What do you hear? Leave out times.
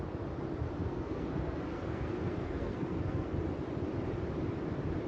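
Surf washing onto a sandy beach, a steady rush of breaking waves mixed with wind buffeting the microphone.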